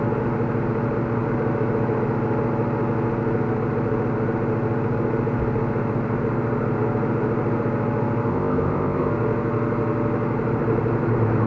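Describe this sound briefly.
Steady mechanical drone holding one pitch throughout.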